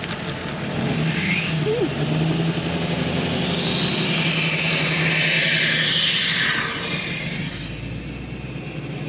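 Lifted Duramax turbo-diesel pickup trucks accelerating, a steady engine drone under a high turbo whistle that climbs in pitch through the second half.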